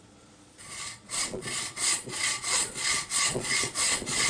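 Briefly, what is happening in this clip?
Hand work on machined steel parts: scattered light clicks and knocks of metal being handled and adjusted.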